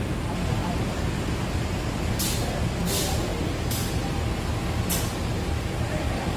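Diesel locomotive idling with a steady low rumble, broken by five short, sharp hisses of air.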